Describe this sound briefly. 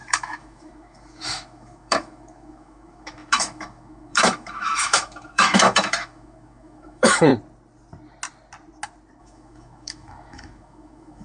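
Plastic case of a Dyson DC35 vacuum battery pack being pried open with a flathead screwdriver: irregular sharp clicks, knocks and scrapes of the steel blade on the plastic and the case giving way, a few of them much louder than the rest.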